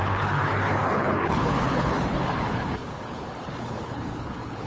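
A motor vehicle passes close by on the street with engine hum and road noise. It is loudest at the start and dies down about three seconds in.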